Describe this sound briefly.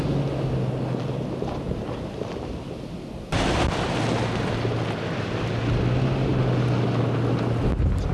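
Toyota Fortuner SUV driving off-road over gravel and sand, its engine humming at a steady pitch that steps up and down as it works.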